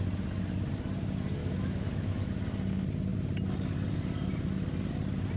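Tractor diesel engine running steadily, with a fast, even pulse.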